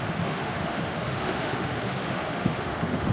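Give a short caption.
Sea waves washing and wind blowing, with a fishing boat's engine running steadily offshore.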